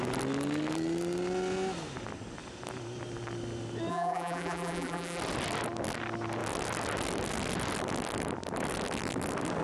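Kawasaki motorcycle engine accelerating, its pitch climbing for about two seconds before the rider eases off; it then runs steadily. From about halfway, wind rushing and buffeting over the onboard microphone covers most of the engine.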